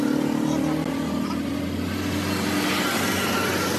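A vehicle engine running steadily, cutting in abruptly at the start.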